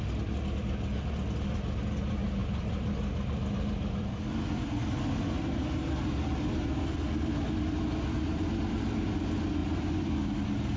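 Dirt super late model race car's V8 racing engine idling with a steady rumble; its sound shifts and grows fuller about four seconds in.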